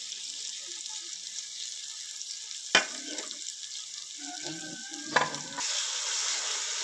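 Aloe vera gel frying in onion-and-spice masala in an aluminium wok: a steady sizzle, with a wooden spatula stirring and knocking sharply against the pan twice. About five and a half seconds in, the sizzle grows louder.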